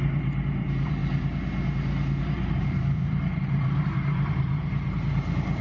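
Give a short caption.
WDG4G diesel locomotive's 12-cylinder GE engine running as it approaches, a steady low drone that grows slightly louder.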